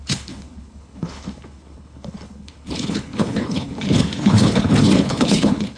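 Toy monster trucks clattering together as a hand rummages through a pile of them: a few separate clicks at first, then about halfway through a dense rattle of small plastic and metal toys knocking against each other.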